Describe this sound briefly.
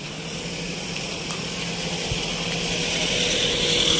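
Road-traffic noise: a steady motor-vehicle engine hum.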